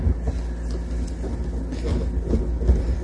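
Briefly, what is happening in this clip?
Irregular knocks, clicks and rattling of an RV cabinet door and its hinge hardware being handled and fitted, over a steady low hum.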